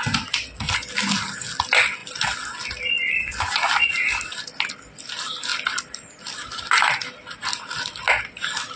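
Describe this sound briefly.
Wet squelching and slapping of a bare hand kneading gram-flour batter in a steel bowl, in irregular strokes with small clicks.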